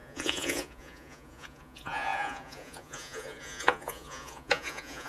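A person chewing and crunching food, in irregular bursts with a few sharp mouth clicks.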